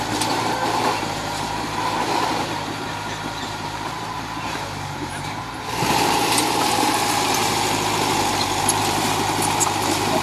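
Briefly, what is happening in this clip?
Komatsu D31 bulldozer's diesel engine running steadily.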